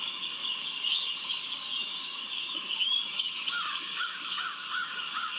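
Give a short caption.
Wild songbirds calling and chirping around the nest, many short chirps over a steady high-pitched tone.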